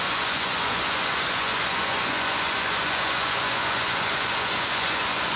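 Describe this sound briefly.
Sawmill headrig band saw and its machinery running with a loud, even rushing noise.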